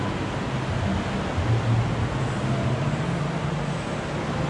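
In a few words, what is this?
water slide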